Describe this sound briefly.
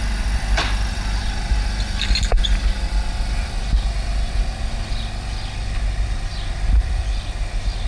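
Vintage Blackpool 'Boat' open-top electric tram running on street track, a steady low rumble as it passes and draws away.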